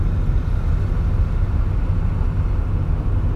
ooij, rhine, stone polder
On a stone polder at the river rhine - which is here called - de wal. The sound of the ships passing by and the water gurgle in between the stones. In the distance the waves on the nearby sand beach on a fresh mild windy day in fall.
international ambiences and topographic field recordings